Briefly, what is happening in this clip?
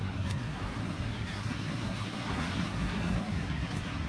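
Outdoor road-traffic noise: a steady low rumble of passing vehicles.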